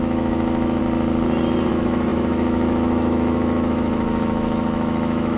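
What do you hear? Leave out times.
Vehicle engine droning at a steady speed while driving through a road tunnel, one even pitch held throughout.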